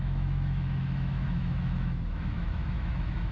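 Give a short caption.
Cummins ISX diesel engine of a 2008 Kenworth W900L running low and steady as the truck creeps slowly into a parking spot.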